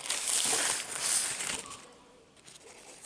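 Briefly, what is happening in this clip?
Paper sandwich wrapper being unfolded and crinkled by hand.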